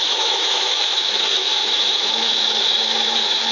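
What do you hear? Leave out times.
Small personal blender, its jar held pressed onto the motor base, grinding chopped mango pieces into pulp.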